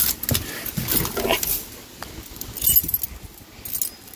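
Keys jangling and clicking with handling clatter as a truck is readied to start, and wind buffeting the microphone at the start. A couple of short whining sounds come about half a second in.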